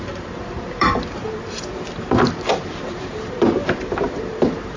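Small objects handled on a tabletop: about ten light, sharp clicks and taps at uneven intervals, the sort made by handling a deck of tarot cards and setting things down.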